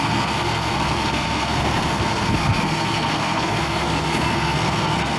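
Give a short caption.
International MaxxForce 10 9.3-litre inline-six turbo diesel of a 2008 International 7500 truck idling steadily.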